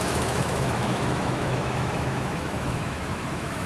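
Road traffic passing close by: a steady, loud wash of car engine and tyre noise.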